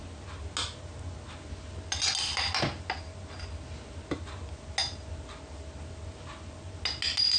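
Metal teaspoon clinking against a glass spice jar and a glass baking dish as spice is scooped and tapped out. Scattered single light clinks, with busier runs of clinks about two and a half seconds in and near the end, some leaving a brief glassy ring.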